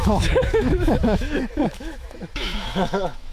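A man laughing in quick repeated pitched bursts, a long run and then a shorter one, with exclamations, over a low rumble of wind or handling on the microphone.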